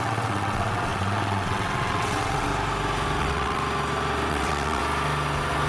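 Motorcycle engine running steadily as it drives a water pump through a shaft coupling.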